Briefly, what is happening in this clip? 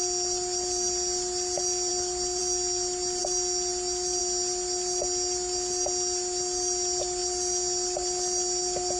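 Bulova Accutron Spaceview tuning-fork watch humming.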